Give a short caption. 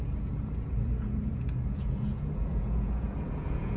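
Steady low rumble of a car engine idling, heard from inside the cabin, with faint scattered clicks of a person chewing a burger and handling its paper wrapper.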